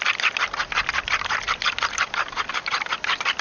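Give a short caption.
A fork whisking raw eggs in a carved wooden bowl: rapid, steady scraping strokes of the metal against the wood.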